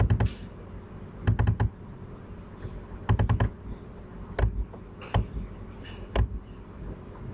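Computer mouse button double-clicked in quick bursts of sharp clicks, three bursts about a second and a half apart, followed by a few single clicks.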